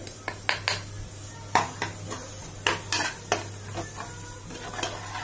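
A metal spoon stirring masala in an aluminium pressure cooker: irregular clinks and scrapes against the pot over a light sizzle.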